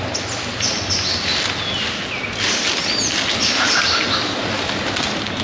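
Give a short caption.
Outdoor ambience: birds chirping over a steady background hiss.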